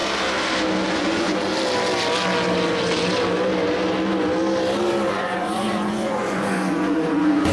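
Several sprint car engines running together, their tones wavering slightly as the revs shift. The sound changes abruptly near the end.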